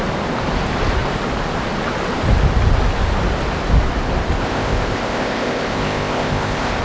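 River water rushing steadily through a small rapid. Gusts of wind rumble on the microphone, most strongly about two and a half seconds in and again about four seconds in.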